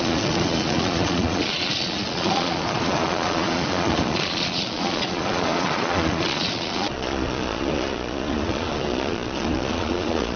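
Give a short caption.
Tinplate processing machinery running: a steady mechanical rumble and clatter of roller lines, its tone shifting abruptly a few times.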